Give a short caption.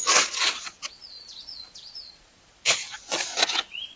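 Small songbirds chirping in repeated quick runs of notes.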